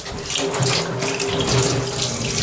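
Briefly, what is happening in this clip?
Tap water running and splashing over a plastic cutting board into a stainless-steel kitchen sink as the board is rinsed.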